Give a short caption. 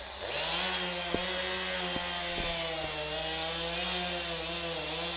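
Chainsaw running at high revs.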